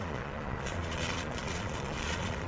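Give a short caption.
Steady low outdoor rumble with a few faint rustles of cut zinnia stalks being handled.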